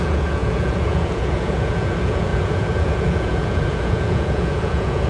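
Pet drying cabinet's blower running steadily while drying a freshly bathed dog: a constant rush of air with a deep rumble and a faint high steady tone.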